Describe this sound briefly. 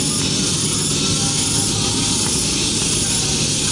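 Insect chorus.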